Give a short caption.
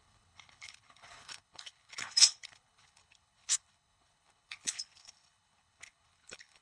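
Scrap rubber sheet being cut and trimmed into a gasket: faint, scattered short cutting sounds with pauses between them.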